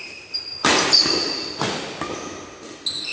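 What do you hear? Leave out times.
Badminton rally.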